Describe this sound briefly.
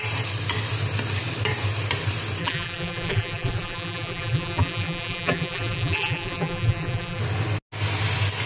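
Garlic paste frying in oil in a stainless steel wok: a steady sizzle with repeated scraping of a metal spoon against the pan as it is stirred, over a constant low hum.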